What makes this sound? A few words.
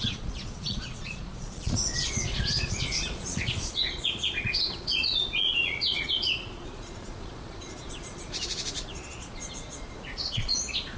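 bird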